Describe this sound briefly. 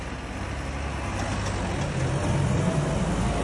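Wheeled tractor's diesel engine running steadily as it drives through deep standing floodwater, growing slightly louder.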